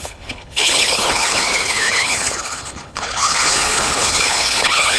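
Brushless electric drive of an RC rock buggy whining, its pitch wavering up and down with the throttle, over the hiss of tyres spinning in loose dirt. The sound drops away briefly twice.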